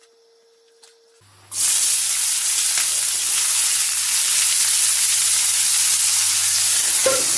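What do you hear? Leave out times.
A knife chopping onion on a cutting board in quick, light taps.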